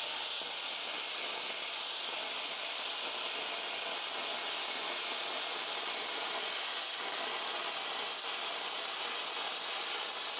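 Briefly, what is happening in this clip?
Plasma cutter cutting through a metal bumper.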